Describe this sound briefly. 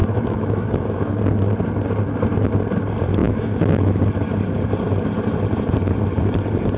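Steady wind rush and road noise on a bike-mounted action camera during a bicycle race at speed, with a few sharp clicks.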